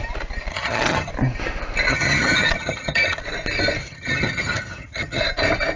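Firebricks knocking and scraping against each other as they are shifted to close in a makeshift furnace, with two sharp knocks about one and nearly three seconds in and a few lighter clicks after, over a steady hiss.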